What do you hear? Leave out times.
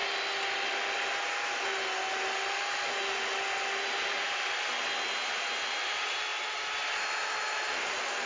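Corded electric chainsaw running continuously as it cuts slices off a log, a steady motor whine over the rasp of the chain in the wood.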